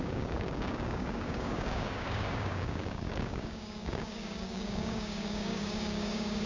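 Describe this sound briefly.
3DR Solo quadcopter's electric motors and propellers humming steadily, heard from on board the drone and mixed with wind noise on the microphone.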